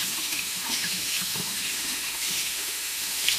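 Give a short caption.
Sink tap running with hands being washed under the stream, the water splashing unevenly.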